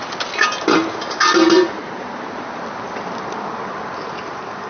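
Metal clinks and clanks from a small kettle charcoal grill being handled, a handful of sharp knocks with brief ringing in the first two seconds, then only a faint steady background.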